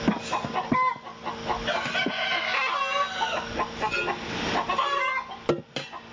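Hens clucking, with repeated short calls that overlap one another. A few sharp clicks stand out among them.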